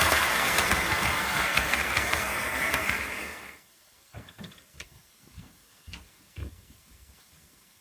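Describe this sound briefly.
Model railway steam locomotive and its train running past on the layout track: a rushing whirr of motor and wheels that swells as it passes close and eases off.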